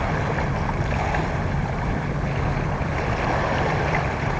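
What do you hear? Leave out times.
Outdoor shoreline ambience: wind on the microphone and small waves washing over the rocks, with a low steady hum underneath.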